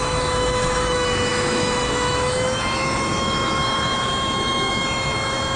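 Truck-mounted aerial work platform running its hydraulics: a steady whine over a low engine rumble as the boom moves the bucket, with a few faint high chirps about halfway through.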